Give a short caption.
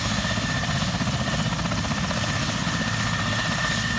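Mil Mi-17 helicopter running on the ground with its main rotor turning, its twin turboshaft engines holding a steady high whine over dense low rotor and engine noise, warming up before take-off.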